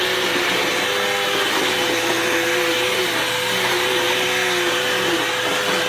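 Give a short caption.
Bissell CleanView II bagless upright vacuum cleaner running steadily while pushed over a tile floor: a constant motor whine with a lower hum that wavers slightly in pitch.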